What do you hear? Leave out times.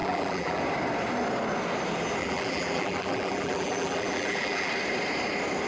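Steady jet turbine noise on an airport ramp, an even roar with a high whine that swells and fades.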